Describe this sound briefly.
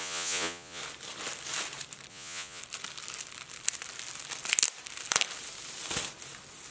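Clear plastic packaging bag crinkling and rustling as it is handled and pulled open, in irregular bursts with a couple of sharp clicks.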